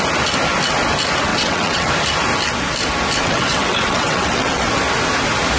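Steady rushing background noise with a light, even ticking, about three ticks a second, that stops about three and a half seconds in.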